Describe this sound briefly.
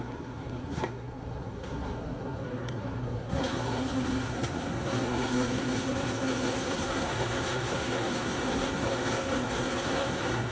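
1997 Marvel MV460 APC vertical band saw cutting through a bundle of rectangular metal tubing: the blade runs in the cut with a steady hiss.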